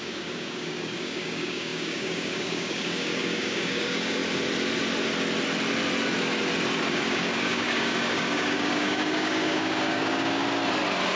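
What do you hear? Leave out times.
A four-wheel-drive ute's engine working steadily as it tows a heavy boat trailer through soft sand.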